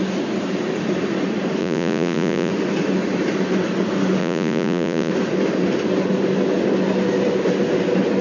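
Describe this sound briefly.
Manifest freight train's tank cars and covered hoppers rolling past, a steady rumble and rattle of wheels on the rails with some clickety-clack and a steady hum.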